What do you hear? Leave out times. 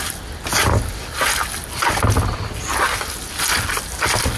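Hands squeezing and kneading a wet mix of minced meat, chopped onion, tomato and pepper in a metal tray, making irregular squelches and slaps with a few dull thumps.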